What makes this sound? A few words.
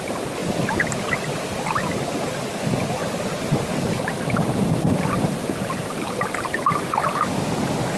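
water splashing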